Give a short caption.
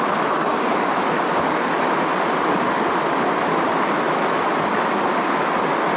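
River water flowing steadily over a rocky bed: an even, constant rush of current.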